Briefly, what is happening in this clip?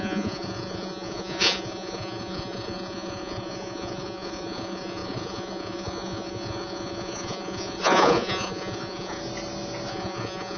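Scattered clicks and knocks of a screwdriver, plug body and wires being handled while a 250-volt 50-amp plug is wired up.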